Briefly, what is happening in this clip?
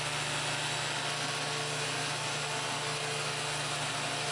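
A Flowbee vacuum haircutter running.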